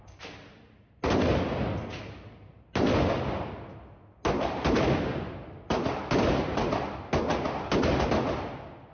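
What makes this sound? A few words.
gunshot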